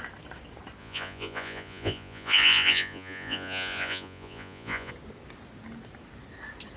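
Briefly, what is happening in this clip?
A child eating rice by hand: faint, irregular chewing sounds and fingers pressing and scraping the rice across a metal plate.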